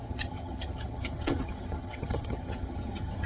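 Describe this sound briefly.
Truck engine idling, a steady low rumble heard inside the cab, with scattered light ticks.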